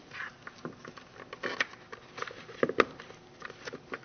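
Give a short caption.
Plastic suspension clips of an MSA hard hat being pushed into the slots of the hard plastic shell and handled, making scattered irregular clicks and knocks.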